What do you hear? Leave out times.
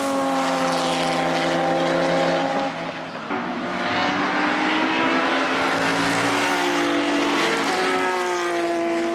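Racing car engines at full throttle passing the camera. Each engine note climbs as the car accelerates and drops as it passes, with breaks where it shifts gear. The sound jumps abruptly to a different car several times.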